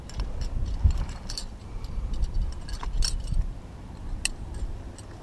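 Climbing carabiners clicking and clinking irregularly as a sling is clipped to a placed cam and the rope clipped through it.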